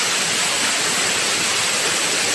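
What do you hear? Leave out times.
Floodwater gushing up out of an overwhelmed floor drain and rushing across a flooded floor in a rainstorm flood: a steady, even rush of water.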